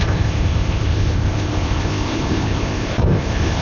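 Freshly swapped V8 in a GM pickup idling steadily on its first run, just started, with good oil pressure. One loud thump about three seconds in.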